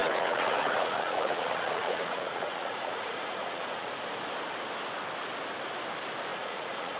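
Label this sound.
weir water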